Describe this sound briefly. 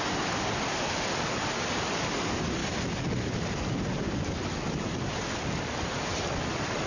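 Sea surf washing on the beach, with wind blowing across the microphone: a steady, loud rush of noise.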